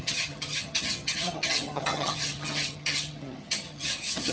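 Kitchen knife chopping vegetables on a chopping board: a quick, irregular run of sharp knocks, a few a second.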